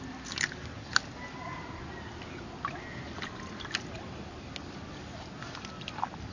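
Wet mud squelching and shallow water sloshing as a hand and a thin metal rod dig into a waterlogged mud hole, with several short, sharp squelches and slaps spread through it.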